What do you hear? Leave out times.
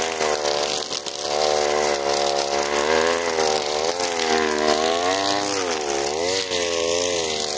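Alpina Star 55DP two-stroke gas trimmer running at high revs while cutting dense weeds.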